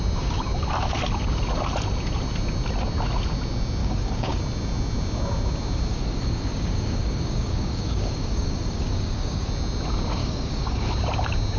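Water sloshing and splashing in a plastic kiddie pool as a dog steps and paws about in it, with a few sharper splashes about a second in and again near the end.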